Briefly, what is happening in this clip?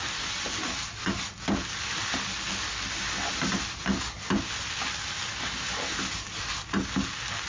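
Ketchup-coated rice with sausage sizzling in a nonstick frying pan as it is stir-fried with a wooden spatula.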